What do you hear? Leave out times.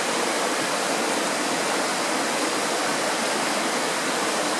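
Kirowa Woda, a Tatra mountain stream, rushing steadily with an even, unbroken noise of flowing water.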